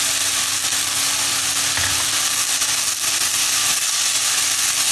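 Grated raw mango sizzling steadily in hot ghee in a pan, with sugar just added, as a silicone spatula stirs it through. A faint low hum runs underneath.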